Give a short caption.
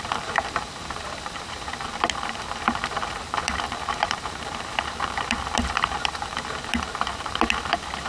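Scattered raindrops tapping on a hard surface close to the microphone.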